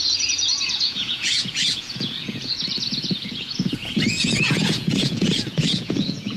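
Birds chirping, then a horse whinnying about four seconds in, with hooves clopping.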